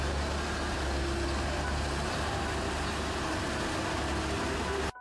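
Steady low rumble of street traffic, cut off abruptly near the end.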